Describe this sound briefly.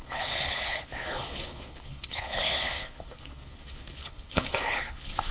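A person chewing mouthfuls of gravy-dipped burger: wet, clicking mouth sounds.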